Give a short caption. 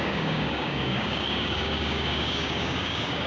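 Large tour coach's diesel engine running as the bus pulls away and passes close by, mixed with steady road traffic noise.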